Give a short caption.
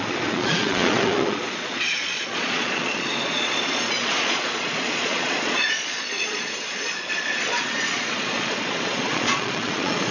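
Double-stack intermodal container cars of a freight train rolling past steadily, wheels clicking over the rails.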